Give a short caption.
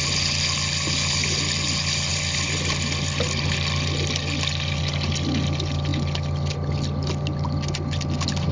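Water rushing along the long drinking trough of a pigeon transport trailer as it fills, over a steady low hum.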